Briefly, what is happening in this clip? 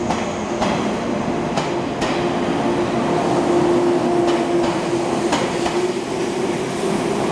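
JNR 485 series electric multiple unit running past a station platform: a steady hum with repeated clicks of the wheels over the rail joints.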